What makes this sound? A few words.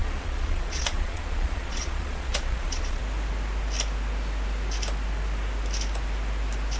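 clicking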